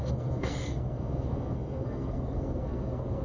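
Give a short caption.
Airliner cabin noise during the descent: the steady low roar of the jet engines and airflow heard from inside the cabin, with a faint steady hum. Four short clicks stand out over it.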